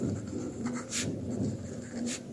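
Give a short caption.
Pen writing on a ruled notebook page: a run of short, soft scratching strokes as a word is written, with a couple of sharper ticks.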